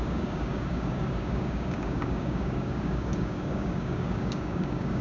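Steady low rumble of workshop background noise, with a few faint sharp clicks in the middle.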